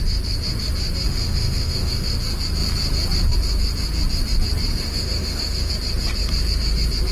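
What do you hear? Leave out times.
Steady chorus of insects: a high, continuous buzzing with a fine, fast pulse, over a low rumble.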